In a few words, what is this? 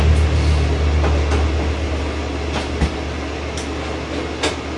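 screwdriver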